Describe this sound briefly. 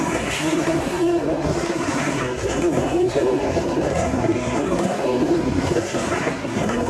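CSX autorack freight cars rolling past: steady noise of steel wheels running on the rails.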